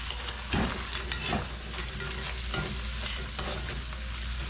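Dungeness crab pieces sizzling in butter and oil in a hot stainless steel wok, with tongs clicking and scraping against the pan several times as the crab is tossed.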